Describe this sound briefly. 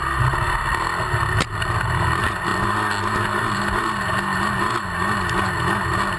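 A motor vehicle engine running and revving on a dirt trail, half buried under a loud, steady rushing noise on the action camera's microphone. The rushing starts and stops abruptly.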